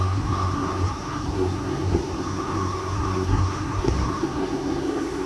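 Loud, steady low hum with hiss and a few faint steady higher tones, opening with a short pop.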